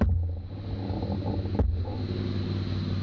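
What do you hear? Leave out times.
Passing motorboat's engine droning steadily.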